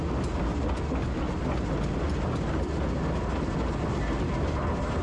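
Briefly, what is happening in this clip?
Metso C130 jaw crusher running and crushing blasted limestone: a steady heavy rumble with a constant high hum, and scattered sharp knocks of rock being broken between the jaws.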